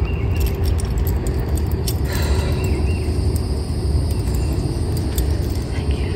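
Light metallic clinking of a horse's bridle, bit and buckles being handled as the bridle comes off, over a steady low rumble.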